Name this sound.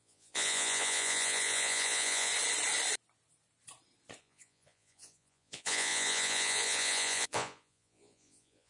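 blender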